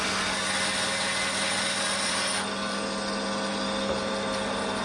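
Large cast-iron band saw running with a steady hum while a heavy curved boat-frame timber is fed through the blade; the cutting noise drops off about two and a half seconds in, as the cut comes through, leaving the saw running on.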